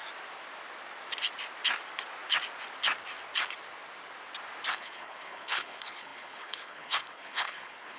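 A Mora knife scraped hard down a ferro rod, throwing sparks onto old man's beard lichen tinder: about a dozen sharp, quick scrapes at uneven intervals, from about a second in to near the end. The tinder is slow to catch, so the strikes are repeated.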